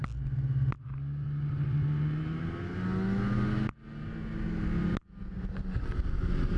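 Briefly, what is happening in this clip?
Snowmobile engine running at speed along the trail, its pitch rising and falling with the throttle.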